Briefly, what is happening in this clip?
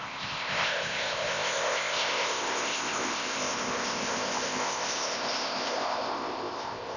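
Boeing 737-700 jet on final approach passing low overhead, its twin CFM56-7B turbofans heard as a steady rush of engine noise.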